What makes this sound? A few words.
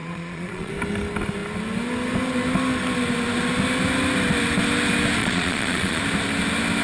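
snowmobile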